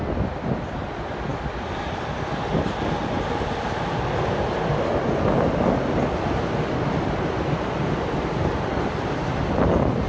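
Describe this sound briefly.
A commuter train running along an elevated railway viaduct.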